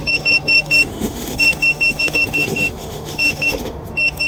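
Handheld metal-detecting pinpointer beeping in rapid high pulses, about five a second, in several short runs with brief gaps as it is passed over a buried metal target in the forest floor.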